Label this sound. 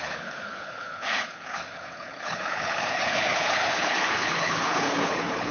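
vehicle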